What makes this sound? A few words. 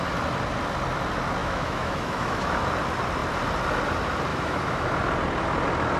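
tractor engine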